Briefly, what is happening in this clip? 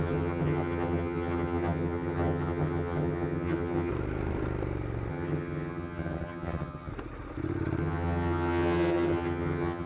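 Honda NC700's 670 cc parallel-twin engine running as the motorcycle rides a gravel track.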